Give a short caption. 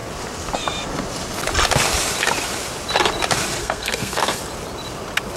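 African elephant browsing at close range: leaves rustling and twigs snapping as it tears leafy branches from the bushes with its trunk, in scattered bursts with a few sharp cracks.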